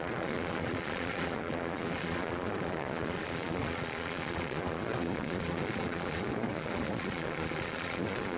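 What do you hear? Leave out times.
A long train of coal hopper wagons rolling past: a steady rumble and rattle of steel wheels on rail. A thin, steady whine runs through it.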